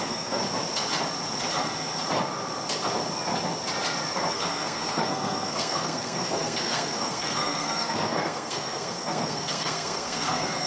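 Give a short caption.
Replica Puffing Billy steam locomotive running.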